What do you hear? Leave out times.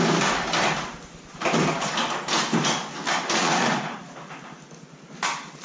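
An aluminium ladder being shifted and handled: irregular knocks, scrapes and rattles of metal.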